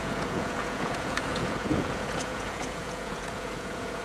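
Steady engine and road noise from inside a slowly moving car, with a faint steady hum.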